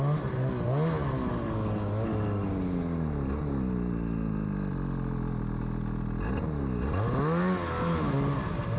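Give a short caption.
Ski-Doo Freeride 850 snowmobile's two-stroke twin engine being ridden hard.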